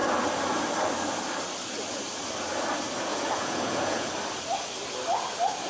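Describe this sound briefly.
Indistinct chatter of a crowd of visitors over a steady high hiss.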